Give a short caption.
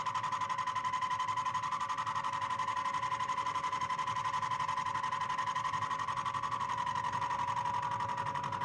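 End mill in a Bridgeport vertical milling machine cutting along the side of a cast iron straight edge casting: a loud, steady cut with a high ringing tone.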